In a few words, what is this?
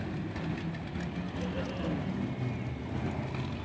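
car engine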